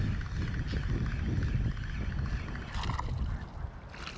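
Wind buffeting the microphone with a low, fluctuating rumble, and brief water splashes about two and a half and three and a half seconds in.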